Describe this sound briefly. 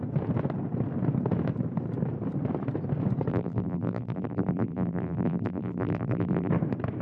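A large aerial fireworks display: a dense, continuous barrage of shell bursts, bangs and crackles with no pause.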